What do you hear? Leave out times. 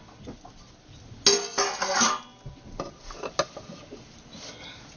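Metal dishes and a serving spoon clinking and scraping as food is served from a pot onto metal plates.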